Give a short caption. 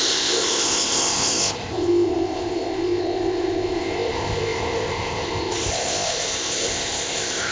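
HVLP turbine paint sprayer running with a steady whine, the spray gun hissing as paint is sprayed.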